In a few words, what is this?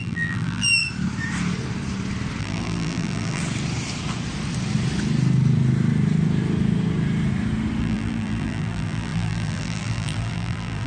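scooter engine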